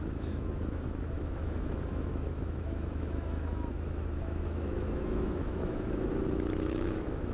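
Triumph Street Scrambler 900's parallel-twin engine running steadily through an aftermarket Zard exhaust while cruising, heard from the rider's position with wind rushing past.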